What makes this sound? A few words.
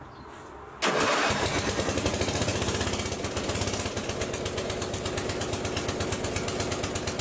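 lawn mower engine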